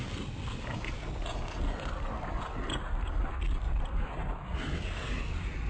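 A loud, steady deep rumble with an even rushing noise over it.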